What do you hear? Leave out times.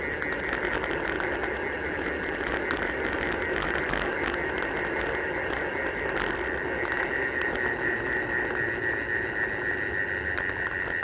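Riding noise picked up by a bicycle-mounted camera: a steady rumble of wind and tyres on the road, with scattered sharp clicks and knocks.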